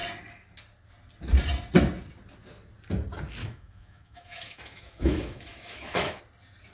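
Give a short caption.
A 161-pound welder armature being tipped over and shifted on a workbench: four groups of heavy thuds and scraping knocks.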